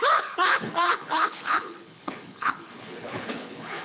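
A person laughing in short rapid bursts, dying away about halfway through into a few faint chuckles.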